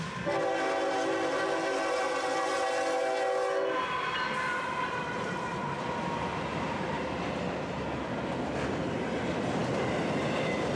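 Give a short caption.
Norfolk Southern GE ES44AC locomotive's air horn sounding the grade-crossing signal: two long blasts, a short one and a final long one. The horn gives way to the wheels clattering as the double-stack container cars roll past close by.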